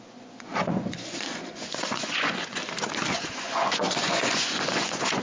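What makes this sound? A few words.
handling noise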